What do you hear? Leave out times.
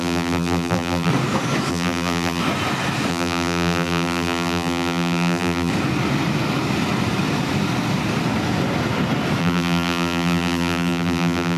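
Passenger train coaches rolling past at speed, a steady loud rumble of wheels on the rails.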